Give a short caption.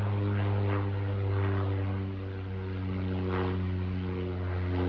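Single-engine propeller plane flying overhead.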